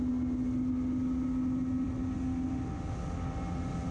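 Small boat's motor running steadily under way, with rushing wind and water noise. The engine note changes slightly about three seconds in.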